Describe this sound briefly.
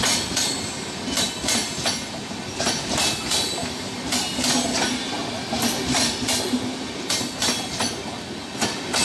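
Cholan Superfast Express's LHB passenger coaches rolling past at speed, their wheels clicking in quick clusters over the rail joints again and again, over a steady low drone and rumble of the running train.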